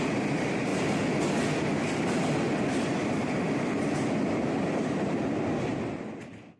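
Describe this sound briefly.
Metro train pulling out of the station.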